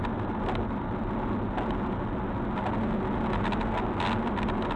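Steady, loud road and engine noise inside a car's cabin at highway speed, with scattered light clicks.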